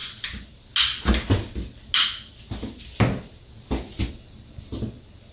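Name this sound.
lighter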